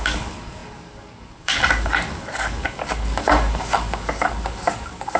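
Screwdriver working the screw that holds the metal bottom plate on a Singer 401a sewing machine: irregular small metal clicks and scraping, with the sharpest click about three and a half seconds in.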